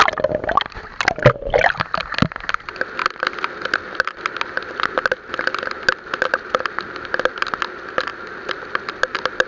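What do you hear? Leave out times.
Heavy typhoon rain pelting the water surface in a dense, steady patter of drops.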